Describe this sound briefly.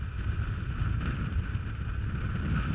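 Motorcycle riding at highway speed.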